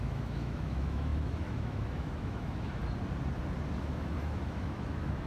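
Steady city-street traffic noise: a continuous low rumble of passing cars and road noise.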